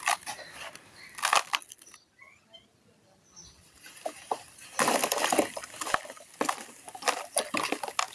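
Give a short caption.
Dry, dusty dirt chunks crumbled and squeezed by hand, the crumbs and dust pouring down into a plastic basin in a run of short gritty crunching, hissing bursts.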